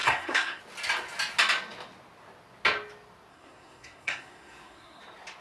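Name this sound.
handling noise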